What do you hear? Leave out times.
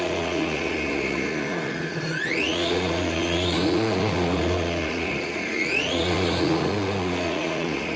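Spark-ignition petrol engine revved again and again, each rev rising quickly in pitch and sinking back more slowly toward idle.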